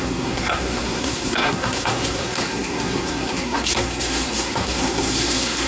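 Butter and oil sizzling in stainless steel skillets under a frying egg and toasting bagel halves, with a few light taps and scrapes as the bagel halves are turned over by hand in the pan.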